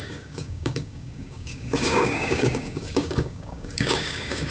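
Fingers handling a small cardboard product box, prying at its end tab and folding back the flap: faint rustling with a few soft clicks and taps, the sharpest about four seconds in.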